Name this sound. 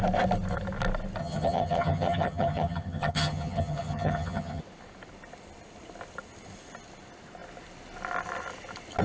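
speargun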